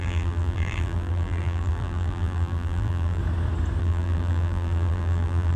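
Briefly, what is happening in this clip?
Backyard birds giving short calls at irregular intervals, sometimes two or three in quick succession, over a steady low hum.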